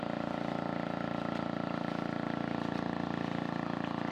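A small engine running steadily at idle, with an even, unchanging pulse.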